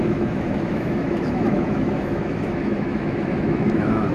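Steady road and engine noise heard inside a car's cabin as it drives down a steep mountain road at about 60 km/h.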